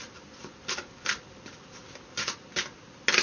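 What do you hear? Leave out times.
A deck of tarot cards being shuffled by hand: a handful of short, separate swishes of card sliding on card.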